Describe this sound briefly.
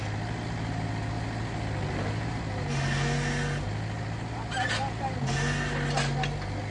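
Mini excavator's diesel engine running, its note stepping up and down as the hydraulics take the load of the log grapple lifting and swinging logs, with a few knocks of logs.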